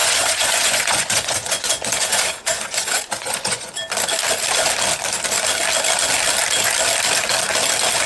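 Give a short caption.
A few utensil clinks and knocks.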